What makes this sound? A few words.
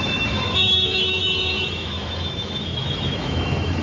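car horn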